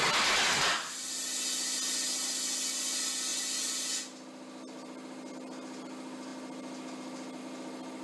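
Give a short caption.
Small homemade pulse detonation engine, a spark-ignited tube fed propane and compressed air, running.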